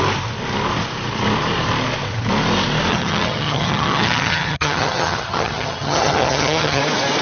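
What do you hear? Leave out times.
Off-road enduro dirt bike engines revving hard up close, the pitch climbing and falling repeatedly as the riders work the throttle over rough ground.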